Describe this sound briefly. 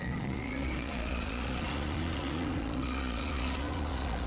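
A 2003 Orion VII CNG transit bus pulling away from a stop and accelerating. A deep engine drone runs under a high whine that climbs, dips and climbs again a few times before fading as the bus moves off.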